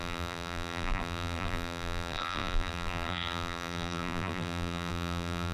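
Scattered clicks and knocks of fishing gear being handled on a plastic kayak, over a low wash of water and wind, with one sharp crack about two and a half seconds in.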